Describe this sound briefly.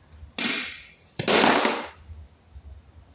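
Blue-handled wire cutters snipping through the black 10-gauge copper conductor of 10/3 cable.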